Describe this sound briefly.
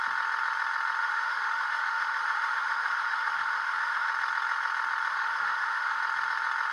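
Class 158 diesel multiple unit engine sound played by a DCC sound decoder through the model's pair of small 22x13 speakers, running steadily with the stationary train's engine idling.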